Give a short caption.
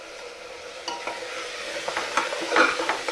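Onion-tomato masala with red chilli powder sizzling in a pressure cooker.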